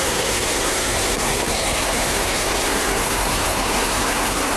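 Steady, even hiss of background noise, with one faint click about one and a half seconds in.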